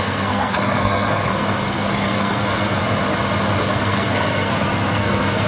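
Steady low hum with an even hiss from a kitchen stovetop where a steamer pot of fish is heating on the glass-top hob. A few faint clicks come near the start.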